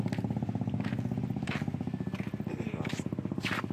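Motorcycle engine running steadily with a fast, even putter, with a few short hissy sounds over it.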